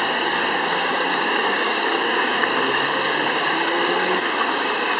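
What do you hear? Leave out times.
Fountain jets falling and splashing into a pool: a steady, even rush of water.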